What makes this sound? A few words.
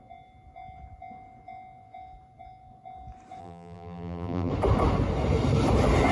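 level crossing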